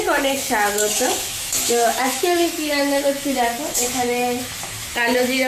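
Potato strips frying and sizzling in a kadai while a steel spatula stirs and scrapes them, with a few sharp knocks of the spatula against the pan.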